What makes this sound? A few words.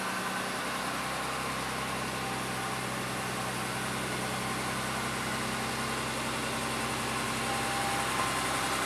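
car engine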